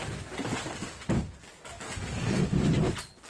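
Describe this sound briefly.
Footsteps and scattered knocks and thuds of someone moving about and handling things on a plywood floor.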